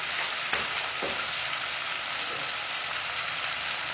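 Chopped onions, fried golden brown, sizzling steadily in hot oil in a kadai, with ground turmeric and coriander just added on top. A faint tick or two comes about a second in.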